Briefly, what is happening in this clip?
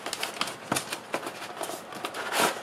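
A cardboard retail box being opened by hand, with rustling and scraping of cardboard and the plastic packaging tray as it is slid out, plus scattered small clicks.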